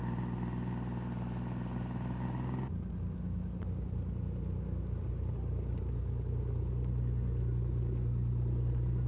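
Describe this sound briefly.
Irregular knocks and taps of hand work on a wooden boat hull, with a thin high tone wavering up and down.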